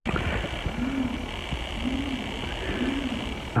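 Outdoor ambience with a steady hiss and three short, low, rising-and-falling calls about a second apart. A man starts speaking near the end.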